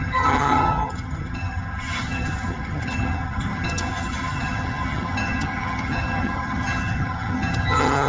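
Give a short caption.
Illinois Central diesel locomotive leading a freight train approaching and passing, its engine rumble growing louder.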